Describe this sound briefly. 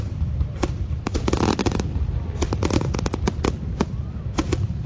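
Aerial fireworks display.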